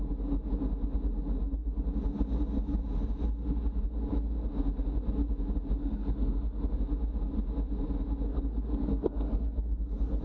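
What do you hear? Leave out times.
Steady wind rush and road rumble on a camera carried on a racing bicycle at speed, with a heavy low rumble and a steady hum throughout.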